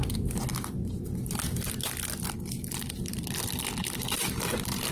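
Clear plastic wrapper crinkling and crackling in irregular bursts as it is handled and opened to take out a phone battery.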